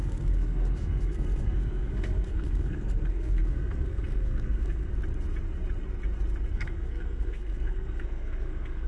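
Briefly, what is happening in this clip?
Steady low rumble of a moving car heard from inside the cabin: engine and tyre road noise.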